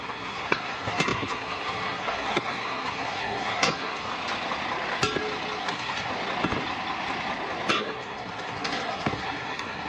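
An engine idling steadily under a series of sharp metallic clanks, about one every second and a half, each ringing briefly like struck steel.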